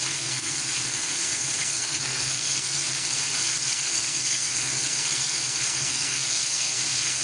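Minced chicken and chopped onion sizzling in hot oil in a non-stick frying pan while a spatula stirs them, a steady hiss over a steady low hum.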